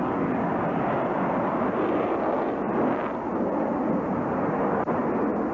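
Sukhoi Su-27 fighter's twin Lyulka AL-31F afterburning turbofan engines, a loud, steady jet noise as the aircraft manoeuvres in display flight.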